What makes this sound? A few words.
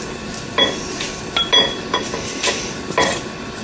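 spoon and bowl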